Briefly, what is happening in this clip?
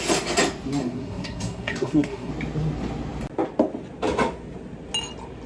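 Dishes and cutlery clattering in scattered bursts.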